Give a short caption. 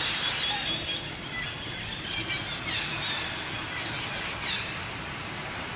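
Forest ambience with many short, high chirps of birds calling on and off over a steady background hiss.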